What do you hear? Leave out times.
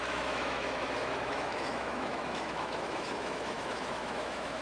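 Tractor engine running steadily as it drives a manure spreader across a field.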